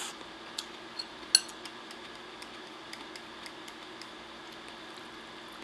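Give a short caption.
Chopsticks scraping and clicking against a ceramic rice bowl while egg-topped rice is scooped up.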